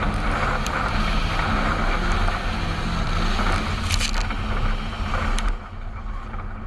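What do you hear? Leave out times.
Ford Fiesta R5 rally car's turbocharged 1.6-litre four-cylinder engine at full race pace, rising and falling in pitch with each gear change, over loud gravel, tyre and wind noise from a camera mounted on the outside of the car.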